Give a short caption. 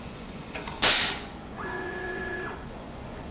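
Automatic tool changes on a CNC router with a CNCDepot S30C ATC spindle. The machine's motors whine in steady tones as the axes and carousel move, stopping and starting between moves. Loud hissing blasts of compressed air come from the spindle's pneumatic drawbar releasing tools, four in all, in two matching cycles.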